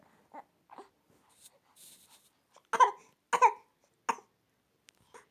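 An infant making short vocal sounds: a few soft ones in the first second, then three louder, brief ones between about three and four and a half seconds in.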